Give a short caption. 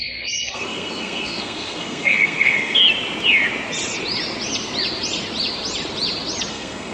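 Birds chirping over and over in short rising calls.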